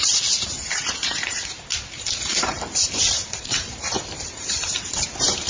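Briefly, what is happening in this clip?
A sheet of paper being folded by hand and pressed flat on a table: faint rustling and short crisp scrapes as the fingers smooth down the creases.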